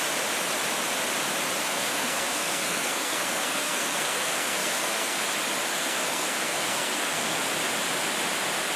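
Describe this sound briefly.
Waterfall pouring over a rock ledge: a steady, dense rush of falling water.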